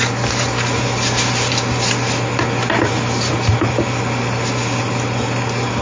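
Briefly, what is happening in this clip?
Light handling sounds of paper and a clear acrylic stamp block on a craft mat.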